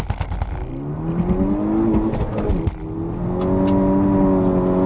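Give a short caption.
Tuned Peugeot RCZ's 1.6 THP turbocharged four-cylinder engine, with hybrid turbo and remap, heard from inside the cabin: held revving at a standstill.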